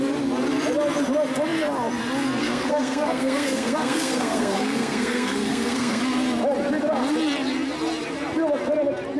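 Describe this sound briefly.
Engines of several 1600cc sprint-class autocross cars racing on a dirt track, their pitch rising and falling continually as they rev up and back off.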